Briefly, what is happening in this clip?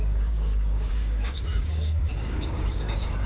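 Car engine running with a steady low rumble, with people talking around it.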